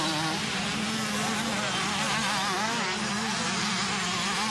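Motocross bike engines revving, their pitch rising and falling quickly over and over, over a steady lower engine drone.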